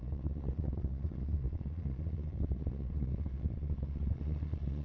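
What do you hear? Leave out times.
Motorcycle under way at moderate speed: wind rumbling and buffeting on the microphone, with the engine running underneath.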